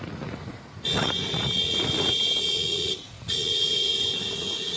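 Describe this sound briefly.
A vehicle horn sounding in three long, steady blasts.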